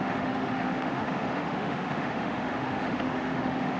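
WAP-7 electric locomotive approaching at the head of a passenger train: a steady hum over an even wash of running noise.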